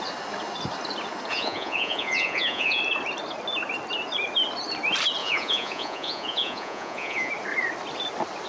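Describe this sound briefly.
Several songbirds singing and calling at once, a busy mix of short high chirps and trills.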